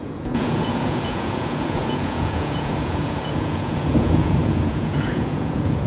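Steady engine and road noise of a car being driven, a low rumble that gets louder about half a second in and then holds.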